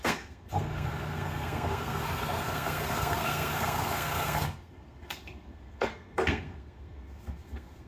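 Two sharp clicks, then a food processor motor runs steadily for about four seconds, blending a bowl of butter icing, and stops abruptly; two more sharp clicks follow.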